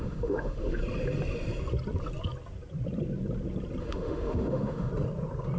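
Muffled low rushing and gurgling of fast-flowing water, heard underwater through a camera housing: the strong current pouring out of a spring cavern.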